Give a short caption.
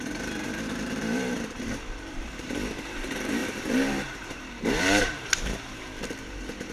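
Dirt bike engine revving up and down, its pitch rising and falling as the throttle is worked.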